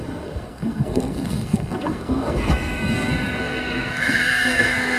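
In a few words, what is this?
electric reel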